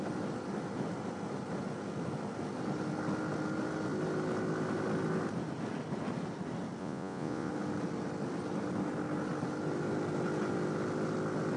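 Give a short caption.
Motorcycle engine running at road speed under steady wind rush, heard from the rider's helmet camera.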